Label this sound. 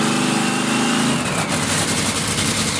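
dragster engine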